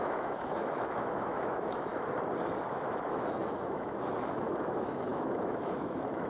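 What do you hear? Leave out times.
Steady rushing of wind over the microphone mixed with tyres rolling on a smooth concrete path while riding a bicycle, with a few faint clicks.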